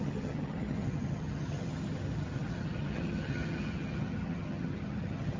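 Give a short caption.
Road traffic as a steady low drone.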